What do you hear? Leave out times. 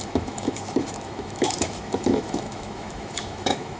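Cutlery and dishes clinking and knocking now and then, a dozen or so sharp irregular clinks, as someone eats from a plate at a table.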